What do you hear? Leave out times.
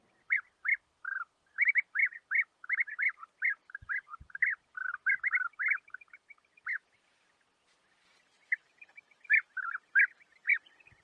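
European bee-eaters calling: short rolling 'prruip' notes, singly and in quick bunches of two to five.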